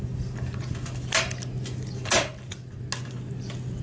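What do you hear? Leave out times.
Metal spoon clinking and scraping against a ceramic bowl as a thick chili sauce is stirred: irregular sharp clicks.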